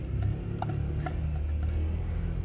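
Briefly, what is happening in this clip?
Chicken karahi cooking in a steel wok over a gas burner.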